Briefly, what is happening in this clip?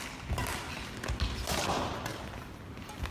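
Badminton rally.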